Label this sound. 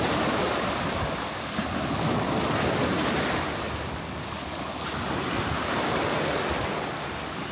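ocean waves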